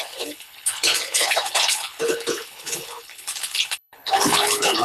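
Perforated steel slotted spoon scraping and clinking against a steel kadhai as whole boiled eggs are turned in hot oil, with the oil sizzling. The sound cuts out for a moment about four seconds in.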